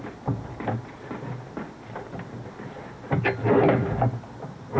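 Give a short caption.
Scattered knocks and scraping of metal as a British Seagull outboard motor, its seized piston just freed, is gripped and worked by hand.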